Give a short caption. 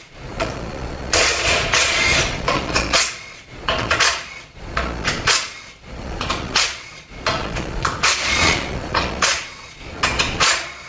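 Hand tool working the valve-body bolts of a 41TE (A604) automatic transaxle.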